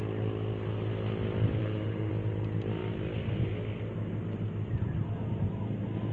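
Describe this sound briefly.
A small boat engine running steadily, a low drone that holds one pitch.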